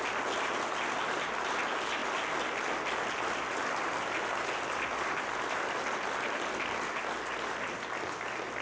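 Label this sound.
applause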